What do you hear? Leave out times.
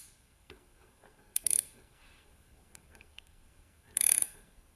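Socket ratchet wrench on a long extension clicking as it is swung back while tightening a bolt, in three short runs of rapid clicks.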